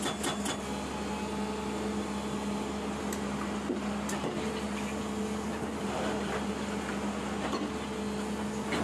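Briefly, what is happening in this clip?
Excavator-mounted SSI S81 hydraulic breaker hammering rock in a rapid, even rhythm over the steady running of the excavator's diesel engine.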